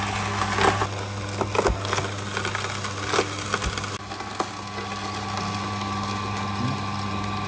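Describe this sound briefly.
Omega horizontal masticating juicer running with a steady low motor hum while its auger crushes carrot sticks pushed down the feed chute, giving irregular cracking and crunching snaps throughout.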